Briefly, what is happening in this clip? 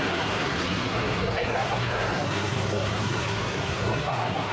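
Steady hum of street traffic with faint background voices.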